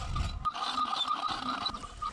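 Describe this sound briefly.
Wind rumbling on the microphone during outdoor fence work.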